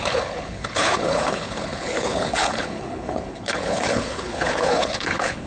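Skateboard wheels rolling on smooth concrete in a skatepark bowl, a steady rolling noise broken by a handful of sharp clacks and scrapes from the board and trucks.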